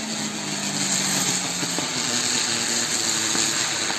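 Butterfly firecracker spinning on the ground, its burning charge giving a loud steady hiss with a low humming tone underneath. The hiss cuts off suddenly near the end as it burns out.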